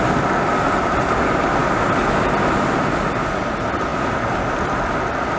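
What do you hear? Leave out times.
Steady road noise of a car travelling at highway speed, tyre and engine noise heard from inside the vehicle, with a faint steady whine above it.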